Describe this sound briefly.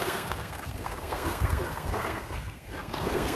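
Wind buffeting the microphone, with water washing and splashing along a sailboat's hull under way.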